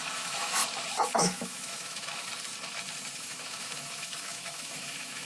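Hot oil sizzling faintly in a steel kadhai as a muskmelon-and-jaggery vada deep-fries over a low-medium gas flame. There are a few short clicks about a second in.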